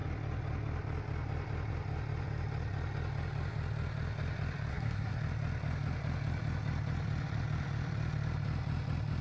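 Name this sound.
motorcycle engine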